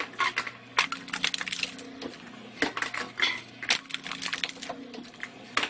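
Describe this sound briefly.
Motor-driven crank can crusher running: a steady motor hum that pulses in a regular cycle as the ram shuttles back and forth, with rattling metal clanks and the crunch of an aluminium drink can being crushed in the steel trough.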